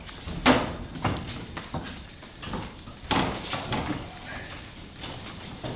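A handful of irregular knocks and thumps on a wooden table while a metal spoon stirs coffee in a small cup.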